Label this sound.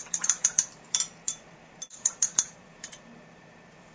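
lab equipment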